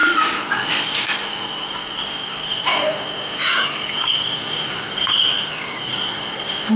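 Insects, crickets by their sound, trilling in a steady high continuous chorus, with three short faint clicks.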